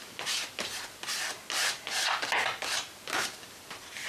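Fingers rubbing and smearing acrylic paint across a paper journal page, a string of scraping strokes about two a second, with one sharp click a little past halfway.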